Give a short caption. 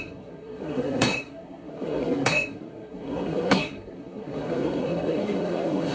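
Hand hammer striking red-hot steel on an anvil, forging a cross pein hammer head.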